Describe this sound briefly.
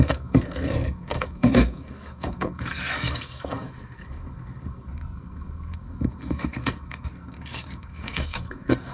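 Card stock and paper being handled on a tabletop: scattered rustles, slides and light taps as panels are pressed onto card bases.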